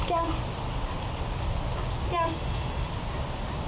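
Speech: a woman twice gives a dog the command "down", about two seconds apart, over a low steady rumble.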